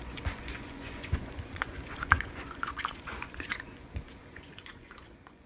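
Toy poodle chewing a treat: scattered crisp crunches and clicks, fading out near the end.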